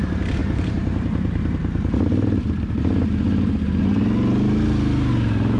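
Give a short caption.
ATV engine running under throttle, heard from the saddle: mostly a steady drone, with the pitch dipping and climbing back several times as the throttle is eased and opened over the rough, muddy trail.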